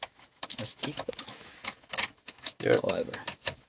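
Irregular run of small clicks and ticks from a Torx T20 screwdriver working out the screws that hold the stereo in a car dashboard's plastic trim.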